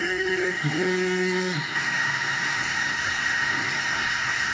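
EasyThreed K10 mini 3D printer's extruder motor giving a faint, steady whine as filament is fed into the extruder. The whine is strongest from about a second in and stops near two seconds, leaving a faint steady hiss.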